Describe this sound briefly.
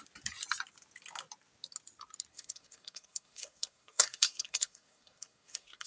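Plastic sauce packet being handled and opened by hand: scattered small crinkles and clicks.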